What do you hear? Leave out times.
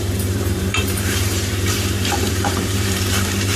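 A plastic spatula stirs and scrapes chicken and onion through a flour-and-milk sauce in a non-stick pan over low heat, with a soft sizzle. The milk is going in bit by bit as the sauce thickens.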